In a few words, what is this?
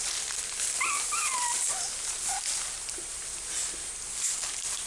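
puppy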